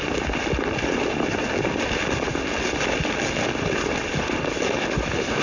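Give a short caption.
Horses walking through meadow grass: soft, irregular hoof falls and rustling over a steady, even noise.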